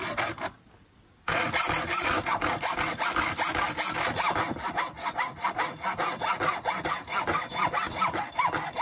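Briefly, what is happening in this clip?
Saw cutting through an aluminium window-screen frame rail in quick back-and-forth strokes.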